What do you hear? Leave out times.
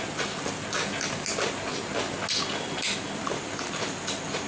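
Close-up eating sounds: irregular sharp wet clicks and smacks of chewing.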